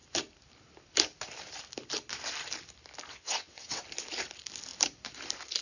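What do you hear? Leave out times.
Hands squishing, poking and folding glossy slime, giving irregular sticky clicks and pops.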